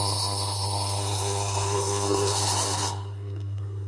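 Curved knife blade ground against the slowly turning wet grindstone of a Tormek T-8 sharpener: a steady rasping hiss that stops sharply about three seconds in as the blade is lifted off, leaving a steady low hum.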